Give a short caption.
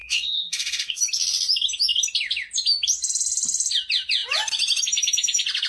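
European goldfinch singing.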